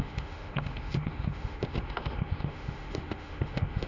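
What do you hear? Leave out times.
Computer keyboard keys being typed on in irregular bursts of faint clicks with short pauses between words, over a faint steady high-pitched whine.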